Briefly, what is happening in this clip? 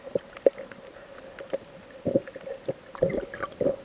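Underwater sound picked up through a camera's waterproof housing.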